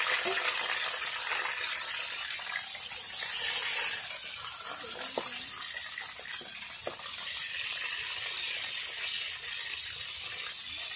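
Whole fish sizzling in hot oil in a wok: a steady hiss that swells louder about three seconds in, with a few small pops.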